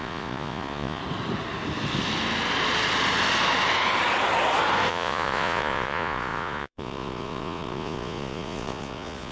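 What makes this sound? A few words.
traffic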